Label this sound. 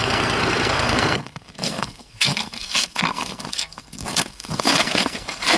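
snowmobile, shovel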